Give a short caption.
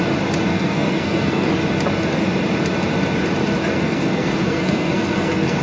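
Cabin noise inside a Boeing 737-800 taxiing: its CFM56 engines at idle with the air-conditioning hiss, a steady hum and a few faint rattles.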